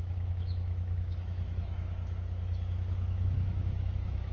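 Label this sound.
boat engine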